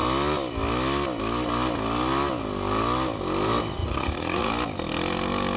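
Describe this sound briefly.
Honda CRF 240 trail bike's single-cylinder four-stroke engine under load, heard close from the rider's seat.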